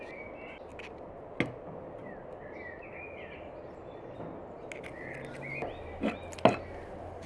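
Small birds chirping in short bouts over a steady outdoor background, with a few sharp taps of utensils on crockery during food preparation, the loudest a pair about six and a half seconds in.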